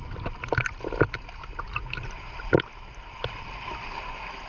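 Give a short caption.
Small sea waves lapping and splashing around a camera held at the water's surface, with irregular gurgles and splashes.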